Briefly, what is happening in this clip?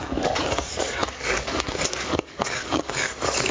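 Close-up chewing of soft, snowy frost ice: a dense, continuous run of crisp crunches and crackles.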